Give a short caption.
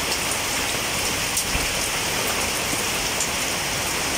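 Heavy rain falling steadily.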